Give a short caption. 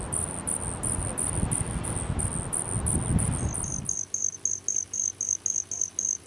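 Male hummingbirds' shuttle display sounds.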